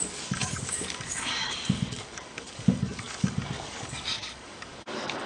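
A hand mixing grated potato in a small steel bowl, giving soft, irregular knocks and rustling. It breaks off about four and a half seconds in, leaving a faint steady hiss.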